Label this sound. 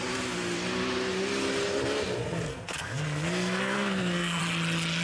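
jeep engine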